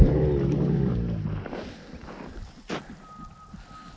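Dromedary camel giving a low, drawn-out moaning call that fades out about two seconds in, followed by a single sharp click near three seconds.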